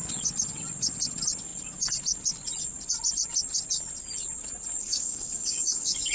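Insects chirping: a steady high-pitched drone with rapid short chirps over it, several a second.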